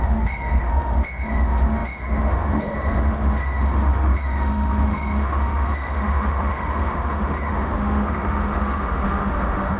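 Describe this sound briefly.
BNSF freight train led by GE diesel locomotives approaching and passing, engines rumbling steadily.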